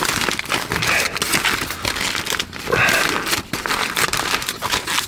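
Aluminium foil crinkling and crackling irregularly as it is folded and pressed shut by hand into a packet.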